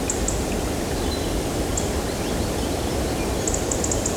Unnamed Road, Champsecret, France - Quiet Andaine forest
Peaceful place into the heart of the forest.
ORTF
DR 100 MK3
LOM Usi Pro.